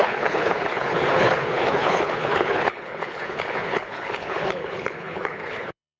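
Audience applauding after a toast. The applause is loud for about three seconds, then drops off quieter and cuts off abruptly near the end.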